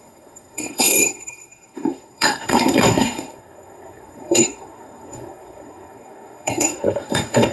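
A metal spoon clinks against a mug and a coffee jar, with one sharp ringing clink about half a second in. Then come clusters of knocks and clatter as containers are handled and a tin of coffee creamer is set down on the worktop. A faint steady hum from the electric kettle heating water sits underneath.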